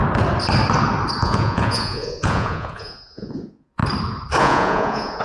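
Basketballs bouncing on a wooden gym floor, with short high sneaker squeaks between the thuds. The sound cuts out briefly about three and a half seconds in.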